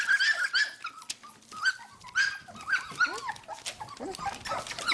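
Standard poodle puppies whimpering and yipping in short, high-pitched squeals. The squeals come close together for about the first second, then more scattered, some rising and some falling in pitch.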